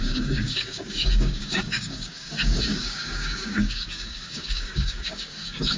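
Underwater sound picked up by a camera held in shallow sea water: a low, uneven sloshing rumble with many small irregular clicks and crackles.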